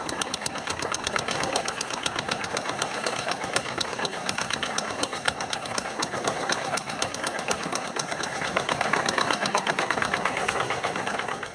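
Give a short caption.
Kubota RD85 single-cylinder diesel of a Quick G1000 Boxer hand tractor running under load as the tractor works through deep paddy mud, a steady fast knocking beat.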